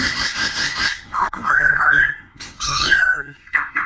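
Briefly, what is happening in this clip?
Black-throated laughingthrush (poksay Hongkong) singing: a rapid harsh chatter.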